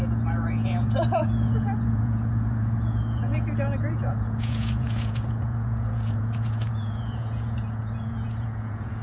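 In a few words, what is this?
voices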